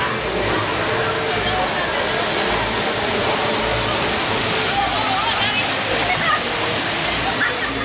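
Rushing, churning water of a river-rapids raft ride's channel, a steady loud rush, with people's voices chattering underneath.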